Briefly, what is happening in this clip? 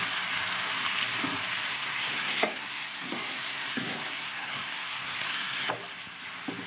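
Cut green beans and potato pieces sizzling in hot oil in a pan as a metal spoon stirs them, with occasional clicks and scrapes of the spoon against the pan.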